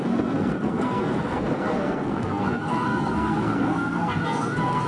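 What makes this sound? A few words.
siren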